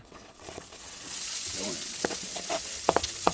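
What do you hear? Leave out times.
Diced onion and carrot tipped into a hot, oiled frying pan, sizzling loudly as they start to fry, with a few sharp clicks along the way.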